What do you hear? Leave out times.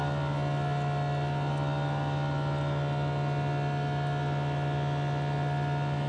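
Steady low droning hum with several held tones above it, some of which shift a few times.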